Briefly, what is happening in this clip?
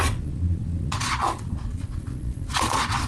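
Kitchen knife cutting bok choy on a wooden cutting board: irregular knocks of the blade on the board with short scraping and rubbing sounds between them.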